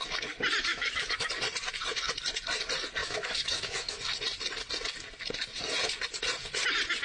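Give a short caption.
Close-miked eating sounds: wet chewing, lip-smacking and slurping of saucy food, with sticky squelches as the food is torn apart by hand. The sounds come as a dense run of irregular smacks and clicks.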